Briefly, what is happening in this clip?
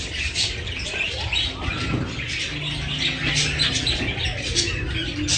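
Budgerigars and cockatiels chattering, a dense stream of overlapping short high chirps and squawks.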